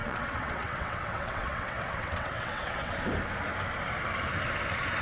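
HO-scale model train running on the layout's track: a steady running sound with faint, rapid clicking, growing louder toward the end as it draws nearer.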